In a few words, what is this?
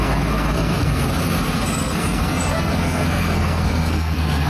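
truck engine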